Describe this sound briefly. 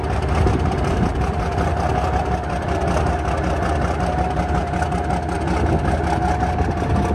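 Large Cummins V-type diesel engine running steadily, with a steady high whine over the engine sound.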